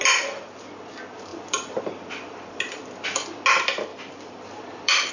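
Metal utensil scraping and clinking against a glass baking dish as chunky potato salad is stirred and folded, in a series of short, irregular strokes.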